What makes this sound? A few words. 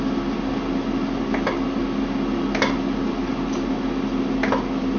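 dishes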